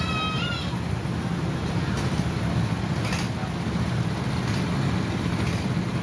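Several go-kart engines idling together in the pit lane, a steady low drone. Near the start a short, high-pitched call or whistle sounds once and rises slightly before stopping.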